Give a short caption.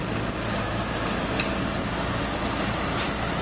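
Small engine of a bajaj auto-rickshaw running steadily while under way, heard from inside its open cab.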